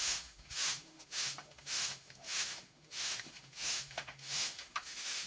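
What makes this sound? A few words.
scraping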